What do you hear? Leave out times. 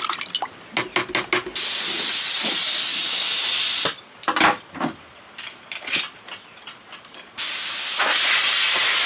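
Paint being stirred and sloshed with a stick in a plastic bucket, a long wet, crackly churning.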